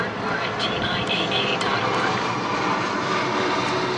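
Steady, loud engine running with an even rushing noise, with faint radio talk underneath.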